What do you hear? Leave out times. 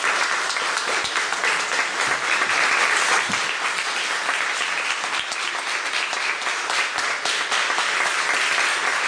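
Audience applauding: steady, dense clapping from many hands.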